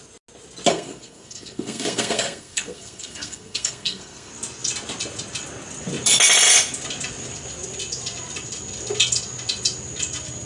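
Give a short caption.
Intermittent kitchen clatter of dishes and utensils: scattered knocks and clinks.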